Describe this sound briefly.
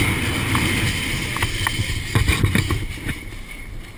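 Wind rushing over the microphone and a zipline trolley running along its cable during a ride.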